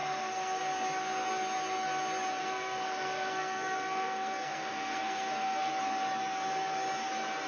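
Table-mounted router with a flush trim bit running with a dust collection vacuum, trimming pallet wood to a plywood template: a steady machine noise with a steady whine that drops out near the end.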